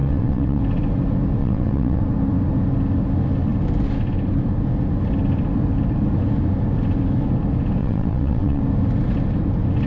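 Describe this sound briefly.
Steady low road rumble of a camper van cruising at highway speed, engine and tyre noise heard from inside the cab.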